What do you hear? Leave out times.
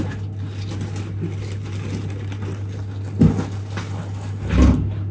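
Shopping being handled and put away in a kitchen: a few sharp knocks and bumps of items set down, the loudest a thud late on, with faint rustling of packaging between them, over a steady low hum.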